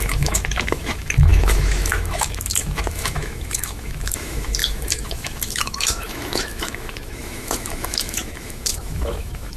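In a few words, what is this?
chewing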